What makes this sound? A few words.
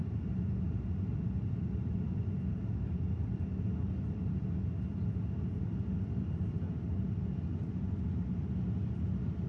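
airliner cabin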